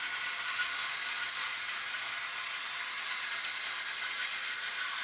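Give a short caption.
Homemade belt-driven horizontal metal-cutting bandsaw running.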